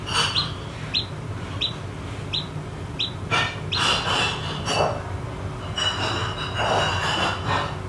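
Chicken chick peeping during hatching in an incubator: short high peeps at a steady pace, with louder, longer cheeps about halfway through and again later, over the low hum of the incubator.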